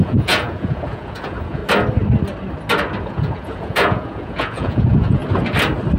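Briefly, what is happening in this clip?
Pickup truck driving over a rough stony dirt track.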